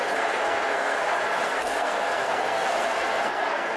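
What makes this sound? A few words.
truck engine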